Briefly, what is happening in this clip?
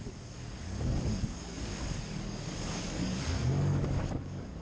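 Jet ski riding fast through ocean chop: wind buffets the microphone and water spray hisses over it.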